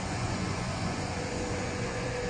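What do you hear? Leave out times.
Continuous frying machine's gas burner and oil pumps running together under test: a steady whooshing machine hum with a faint constant tone, all units running normally.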